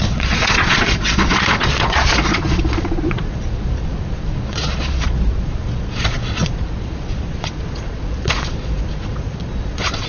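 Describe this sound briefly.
Glossy catalogue pages being turned and rustled by hand.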